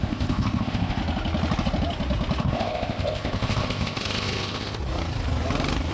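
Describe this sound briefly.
Trial motorcycle engine running at low speed over rough ground, its note rising and falling in short surges with the throttle.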